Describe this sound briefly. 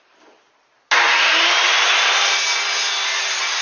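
Circular saw cutting across a 2x4 board.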